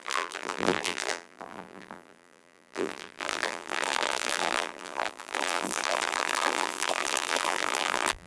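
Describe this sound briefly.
Plastic snack packets and a refill detergent pouch crinkling and rustling as they are packed by hand into a plastic storage basket.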